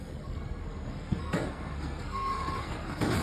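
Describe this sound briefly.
Box truck's trailer scraping along the side of a police SUV as it pulls past, a heavy rumble with a thin steady squeal and several knocks and creaks.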